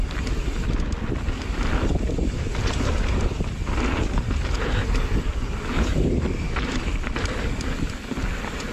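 Wind rushing over the microphone and mountain-bike tyres rolling fast over a dry dirt and gravel trail, with scattered clicks and rattles.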